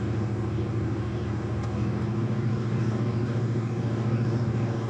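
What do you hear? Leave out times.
Steady drone of a Cessna P210 Centurion's turbocharged six-cylinder piston engine and propeller, heard from inside the cabin.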